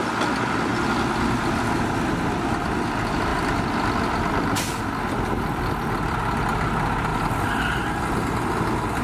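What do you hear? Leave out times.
Dump truck's diesel engine running steadily.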